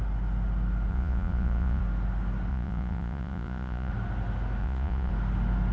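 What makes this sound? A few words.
diesel engine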